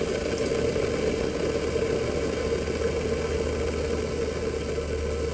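Steady low mechanical hum and rumble, with a faint click near the end.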